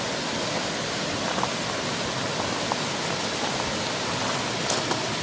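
Steady rush of a rocky mountain stream, with a few faint clicks.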